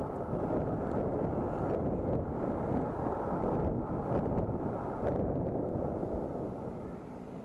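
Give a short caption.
Wind buffeting the microphone of an action camera on a moving electric scooter, a rushing noise that swells and eases, with road rumble underneath.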